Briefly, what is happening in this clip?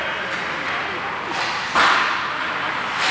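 Ice hockey practice sounds in an indoor rink.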